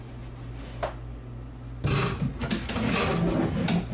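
Low steady room hum, then from about halfway a run of knocks and scraping as furniture is shifted into place.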